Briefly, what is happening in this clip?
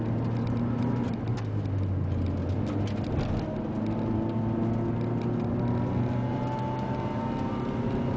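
Car engine heard from inside the cabin while driving.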